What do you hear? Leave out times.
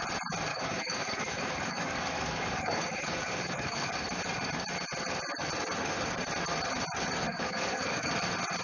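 Hightex computer-controlled industrial pattern sewing machine running, stitching a programmed pattern through heavy material while its clamp frame is driven across the table.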